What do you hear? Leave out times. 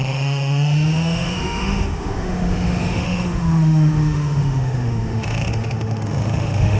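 Two-stroke TaG racing kart engine heard onboard at race pace, its pitch rising as it revs out on the straights and falling back into the corners, over and over.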